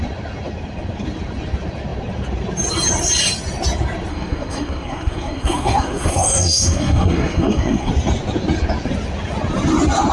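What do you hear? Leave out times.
Freight train tank cars rolling past at speed.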